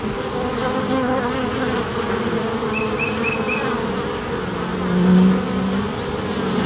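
Honeybees buzzing at the hive entrance, a steady hum that swells louder for a moment about four and a half seconds in.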